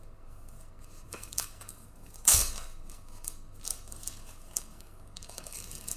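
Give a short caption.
Trading cards and their plastic packaging being handled.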